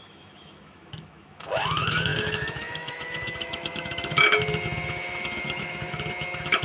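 Electric hand mixer switched on about one and a half seconds in: its motor whine rises quickly and settles into a steady high whine as the beaters churn mango puree and cream in a steel bowl, with two short knocks partway through.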